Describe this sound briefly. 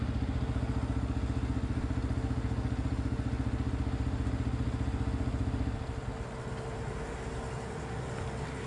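Beta RR 125 LC enduro motorcycle engine running loudly with a steady pitch.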